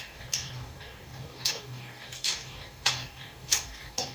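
Shell of a hard-boiled egg crackling as it is peeled by hand: faint, crisp little clicks, about seven of them at irregular intervals.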